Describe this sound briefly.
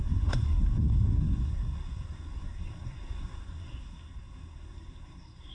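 A 60-degree wedge striking a golf ball in a full pitch shot.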